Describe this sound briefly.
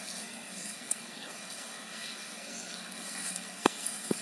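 Outdoor ambience with faint scattered bird chirps and a few sharp clicks.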